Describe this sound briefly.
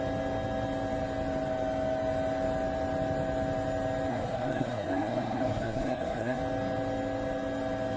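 DJI Phantom quadcopter's motors and propellers whining steadily, picked up by the camera riding on the drone, several steady tones with only a slight drift in pitch.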